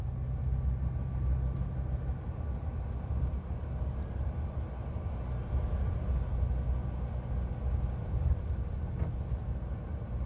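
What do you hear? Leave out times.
Volvo B9TL tri-axle double-decker bus driving along, heard from inside the passenger saloon: its 9.4-litre six-cylinder diesel engine gives a steady low drone.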